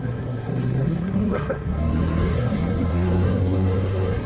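Yamaha Mio Sporty scooter engine running while riding, its pitch climbing gently from about two seconds in as it speeds up. A short single horn toot sounds about one and a half seconds in.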